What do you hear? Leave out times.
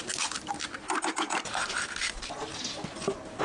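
Cleaver chopping green peppers and scallions on a cutting board.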